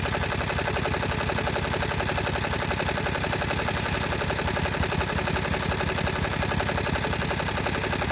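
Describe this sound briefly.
Multi-needle embroidery machine sewing orange satin-stitch lettering into a quilted bag.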